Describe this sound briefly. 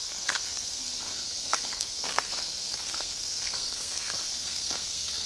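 Footsteps crunching on a dirt path, a few scattered steps, over a steady high-pitched insect chorus.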